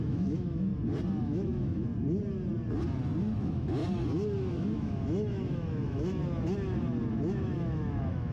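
A pack of off-road dirt bikes accelerating hard away from a race start. Their engines rev up and shift again and again, in many overlapping rising whines.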